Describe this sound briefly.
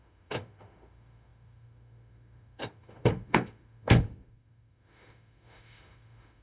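Car door handle and lock mechanism of a 2016 Nissan Rogue being worked.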